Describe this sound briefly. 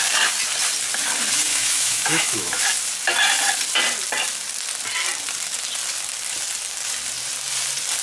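Scrambled egg sizzling on a hot steel fire plate.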